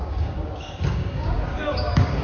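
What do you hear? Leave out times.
Indoor volleyball rally: players calling out to each other, with sharp thuds of the ball being hit and landing on the hardwood floor, all echoing in a large gymnasium.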